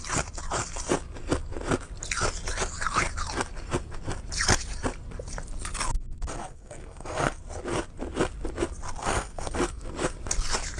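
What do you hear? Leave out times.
Close-miked crunching and chewing of frozen shaved ice: a continuous run of crisp, crackling crunches as the packed ice breaks between the teeth.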